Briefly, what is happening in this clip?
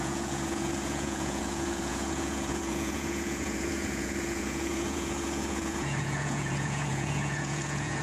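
Powerscreen Chieftain 2100 tracked screening plant running under load: its Deutz diesel engine drones steadily together with the shaking screen and running conveyors.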